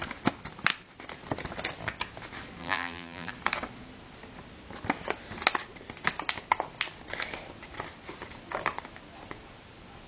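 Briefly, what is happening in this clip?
Origami paper crinkling and rustling as it is folded and creased by hand, with irregular crackles and small taps.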